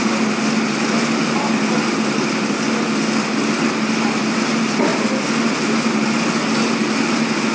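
Assault air bike's fan wheel whirring steadily as the rider pedals and pushes the handles hard through a sprint, with a single knock about four and a half seconds in.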